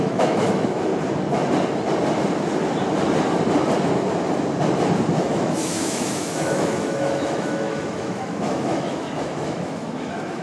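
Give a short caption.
Hankyu 5300 series electric train running into a subway station platform.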